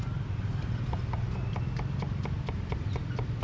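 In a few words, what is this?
cleaver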